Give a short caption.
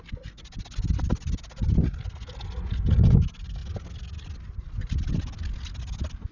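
Painted sheet-metal housing panels being handled and set down on cardboard: scattered sharp knocks and clicks with scraping and rustling, over a low rumble of wind on the microphone.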